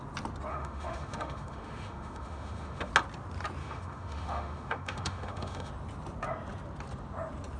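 Hands working a plastic LED headlight-bulb connector and its wiring into the headlight housing: light clicks and knocks of plastic parts, with one sharp click about three seconds in.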